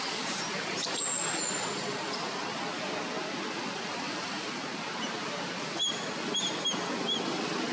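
Steady outdoor background rumble, like distant traffic, with four short high squeaks about six to seven seconds in.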